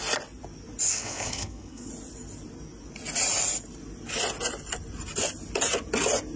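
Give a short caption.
Thick, flaky freezer frost being scraped off the freezer's inner walls with a hand scraper.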